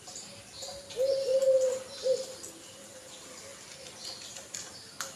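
Feral pigeon cooing: a short low coo of a few notes, starting about half a second in and lasting about a second. Faint high chirps of small birds sound throughout, and there is a single sharp click later on.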